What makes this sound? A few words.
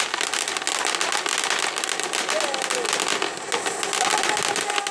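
firework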